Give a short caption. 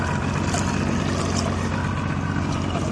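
Boat engine idling steadily with a low, even hum.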